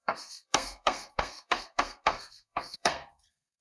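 Chalk writing on a blackboard: about nine short, sharp taps and scrapes as a fraction line and letters are written. They stop about three seconds in.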